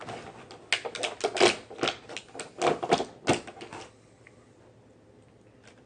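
Hard plastic action figures being handled and set down: a quick, irregular run of clicks and clatters that stops about three and a half seconds in.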